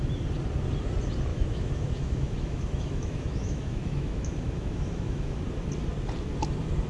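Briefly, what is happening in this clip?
A hooked hampala barb splashing briefly at the water's surface a few times, over a steady low rumble.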